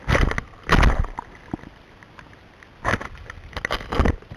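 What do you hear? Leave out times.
A camera knocking and scraping against the earth walls and branches of a well shaft as it is lowered down the well on a line.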